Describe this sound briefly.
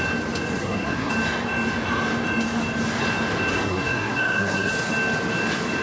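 Double-stack intermodal train's loaded container well cars rolling past: a steady rumble and clatter of steel wheels on rail. A level-crossing bell rings steadily over it.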